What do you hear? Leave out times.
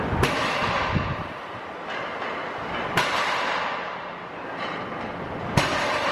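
A barbell loaded with iron plates is set down on a lifting platform at the bottom of each deadlift rep.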